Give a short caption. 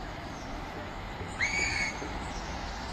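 Wild birds chirping and trilling, several calls overlapping.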